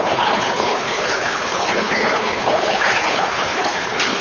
Water quietly flowing in a lost and abandoned tunnel in the Cockerill mine. Abiance of this place is very solitary.